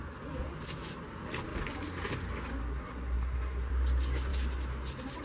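Light clicks, taps and scrapes of flat gingerbread pieces being handled and set down on an aluminium-foil-covered tray, over a low steady background rumble.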